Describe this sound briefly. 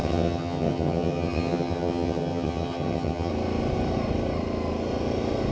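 Single-cylinder ATV engine running at a steady cruising speed along a dirt trail, its drone even throughout, with the rumble of the ride underneath.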